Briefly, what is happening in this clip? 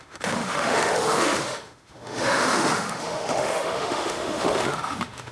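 Skateboarding across several cut-together clips: wheels rolling on rough concrete with sharp clacks and smacks of the board hitting ledges and ground.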